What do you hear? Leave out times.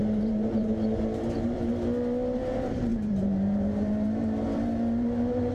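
Alfa Romeo Giulia GTAm race car's engine running hard under load, heard from inside the cabin.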